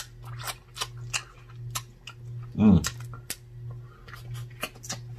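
Close-miked eating of snow crab: chewing and lip smacking heard as a string of sharp, wet clicks, with a hummed "mmm" about two and a half seconds in. A faint steady low hum runs underneath.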